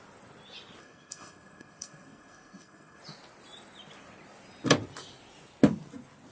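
Footsteps: a few faint scuffs on the ground, then two sharp knocks about a second apart near the end as feet land on the caravan's electric entry step.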